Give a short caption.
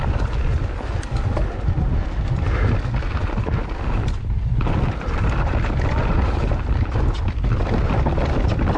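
Wind buffeting the microphone on a fast mountain-bike descent, with a dense rattle of knocks from the bike and its tyres running over rough ground.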